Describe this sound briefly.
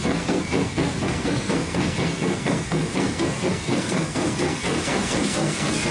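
Steam locomotive under way, heard from its footplate: regular exhaust beats over a steady hiss of steam and the rattle and clatter of the running engine on the rails.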